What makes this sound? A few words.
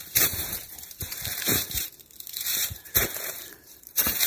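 footsteps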